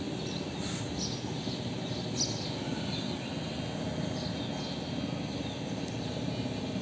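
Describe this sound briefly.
Outdoor ambience: small birds chirping in short, scattered bursts over a steady low background hum.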